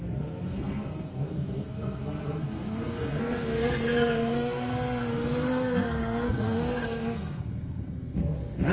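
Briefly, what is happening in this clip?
Suzuki sport bikes with stretched swingarms revving their inline-four engines.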